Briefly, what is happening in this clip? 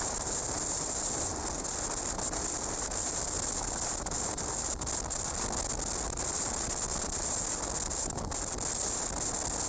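Steady rush of wind over the microphone of a motorcycle cruising at highway speed, with the engine running evenly underneath.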